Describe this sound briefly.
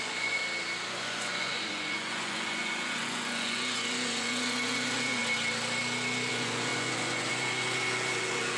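Push lawn mower engine running steadily, with a steady high whine over it.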